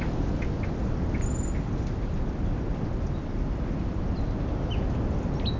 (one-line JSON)
{"title": "Visitor Centre, Cliff Ln, Bempton, Bridlington, UK - bird feeders at bempton ...", "date": "2021-12-05 09:30:00", "description": "bird feeders soundscape at rspb bempton ... xlr sass to zoom h5 ... unattended ... time edited recording ... bird calls ... tree sparrow ... blackbird ... great tit ... blue tit ... goldfinch ... herring gull ... windy ...", "latitude": "54.15", "longitude": "-0.17", "altitude": "94", "timezone": "Europe/London"}